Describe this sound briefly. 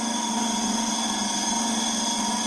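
JIB W0903X wood lathe running while a cutter held in a homemade turning jig scrapes out the inside of a spinning wooden bowl, giving a steady hum with a scraping, shaving noise over it. The cutting noise drops away briefly a couple of times.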